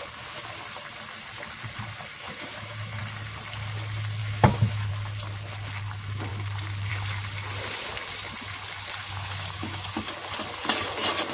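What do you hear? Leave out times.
Eggs sizzling in hot oil in a metal wok while a metal spatula breaks and scrambles them into crumbs, scraping and tapping against the pan.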